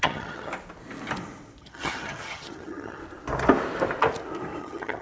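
Steel hand tools clanking and clinking: half a dozen separate sharp metal knocks, some with a short ringing after them.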